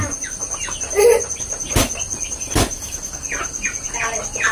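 Broiler chickens calling in short scattered bursts, with two sharp clicks under a second apart midway that are the loudest sounds.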